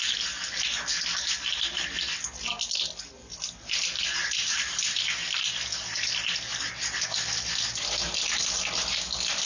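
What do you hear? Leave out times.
A hand wire brush scrubbing rust off an antique ice axe's steel head: a fast, uneven run of scratching strokes.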